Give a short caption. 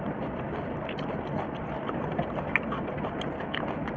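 Close-up eating sounds: fingers mixing rice and curry on a steel plate, and chewing, heard as scattered soft clicks and smacks over a steady background hiss.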